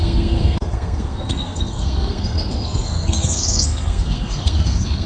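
Background ambience of birds chirping now and then over a steady low rumble, with a brighter run of chirps about three and a half seconds in.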